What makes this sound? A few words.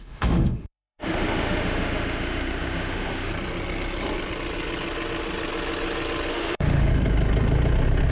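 truck engine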